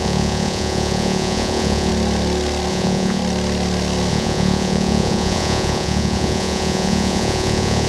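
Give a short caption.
Loudspeaker driven by a steady low buzzing tone, its cone vibrating a layer of cornflour-and-water slurry.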